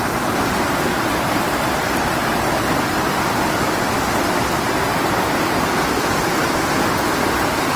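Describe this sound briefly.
Water pouring over a low, rocky spillway waterfall and rushing through the shallow creek below it: a steady, unbroken rush.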